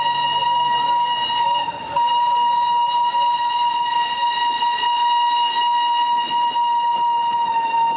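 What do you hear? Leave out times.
Steam locomotive whistle held as one long, steady, high note.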